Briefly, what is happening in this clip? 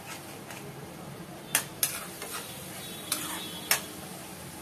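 Spatula scraping and knocking against a nonstick kadai in an irregular series of strokes as masala is stirred, over a steady sizzle of the spice paste frying in oil. The masala is at the stage where it has released its oil.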